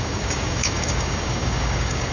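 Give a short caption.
Scissors snipping plastic bird netting: a handful of short, sharp snips at irregular intervals.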